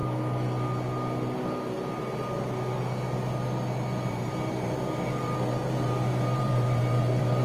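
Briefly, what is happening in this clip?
1979 Kirby Tradition upright vacuum cleaner running on carpet, a steady motor hum with a few steady higher tones.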